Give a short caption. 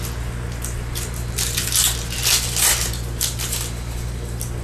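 Bowman Sapphire baseball cards handled and flipped through by hand, giving short dry swishes and scrapes.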